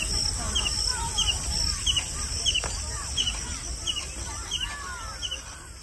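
Rural open-air ambience of birds calling. One bird repeats a short high chirp at an even pace, just under twice a second, over looser, lower calls and a low rumble. The sound fades out near the end.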